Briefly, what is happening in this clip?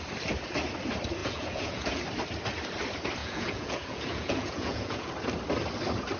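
Wind rumbling on the microphone over water lapping around a swan pedal boat on a lake, with scattered light clicks.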